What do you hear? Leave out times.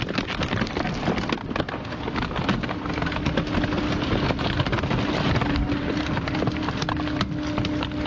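Rear-loader garbage truck's hydraulic packer running a compaction cycle.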